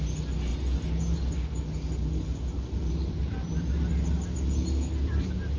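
Outdoor ambience: a rapid series of short, high-pitched chirps, several a second, that stops about five seconds in, over a steady low rumble.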